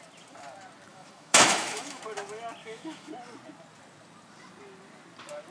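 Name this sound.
demolition blows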